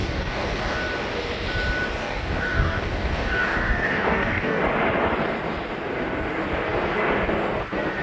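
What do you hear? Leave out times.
Boeing 767 jet engines running as the airliner rolls along the runway.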